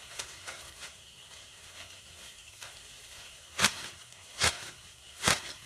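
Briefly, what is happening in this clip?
A large plastic bag shaken and flapped, with faint crinkling and sharp snaps.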